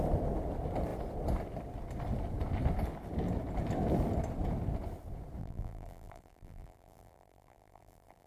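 Mountain bike ridden fast along a dirt forest trail: tyre rumble and wind on the microphone, with rattling knocks from the bike over bumps. It gets steadily quieter from about five seconds in.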